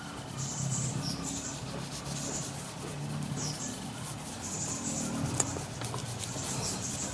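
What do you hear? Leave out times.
A hand rubbing scratch-remover compound over a plastic motorcycle helmet shell.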